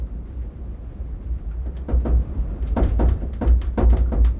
BLOWING IN THE WIND - LOFOTEN - Nesje, 8360 Bøstad, Norvège - BLOWING IN THE WIND - LOFOTEN
CABANE AVEC TOLE DE TOIT ARRACHÉe DANS LE VENT ET LA PLUIE.
SD MixPre6II + DPA4041 dans Cinela PIA2 + GEOPHONE